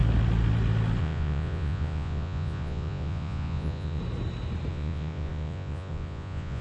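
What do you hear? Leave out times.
Off-road 4x4 driving slowly over a gravel track, heard from inside the cabin.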